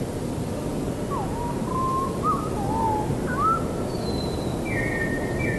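A bird whistles a run of short notes that slide up and down, starting about a second in, followed near the end by a thin high note and two brighter calls, over a steady hiss.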